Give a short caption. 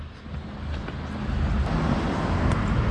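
Road traffic noise from passing cars.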